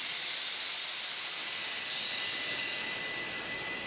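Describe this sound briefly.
NSW 36 class steam locomotive 3642 hissing steam loudly and steadily as it stands at the platform.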